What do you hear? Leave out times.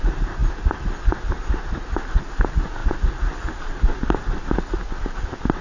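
Muffled, irregular thumping and knocking from an action camera mounted on a running Groenendael Belgian Shepherd: the dog's strides over dry leaf litter jolt the camera.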